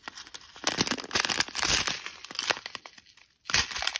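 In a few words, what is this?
plastic bag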